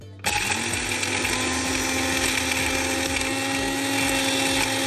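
Small electric blender grinding baharat spices. The motor starts suddenly about half a second in, spins up to a steady high speed within a moment, runs with a loud grinding hiss, and cuts off sharply near the end.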